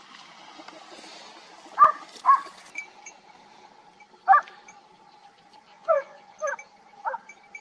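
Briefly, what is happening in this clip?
Hunting hounds barking: about eight short, yelping barks, mostly in twos and threes.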